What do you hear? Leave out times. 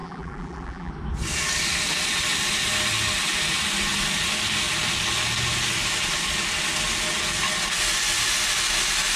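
Sliced ham sizzling as it fries in a nonstick frying pan.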